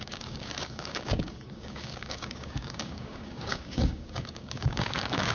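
Plastic parts bags crinkling and rustling as a hand digs through a cardboard box of engine parts, with a few light knocks of parts against each other.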